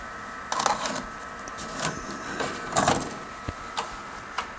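A Hi8 videocassette pushed into the front slot of a TEAC V800G-F Hi8 deck and taken in by its loading mechanism: a series of soft clicks and short mechanical rattles.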